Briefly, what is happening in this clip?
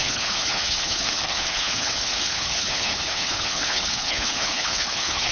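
Fountain jets shooting up and splashing back into a shallow pool: a steady, even splashing hiss of falling water.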